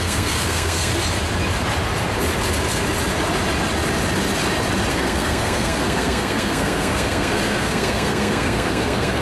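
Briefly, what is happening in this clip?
Freight train cars rolling past at speed: a steady rumble and clatter of steel wheels on the rail, holding at an even level throughout.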